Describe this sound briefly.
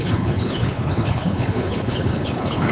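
Outdoor ambience.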